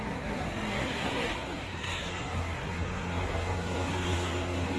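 Road traffic passing on the street beside the railway line: a steady wash of vehicle noise, with one vehicle's low engine hum growing louder in the second half.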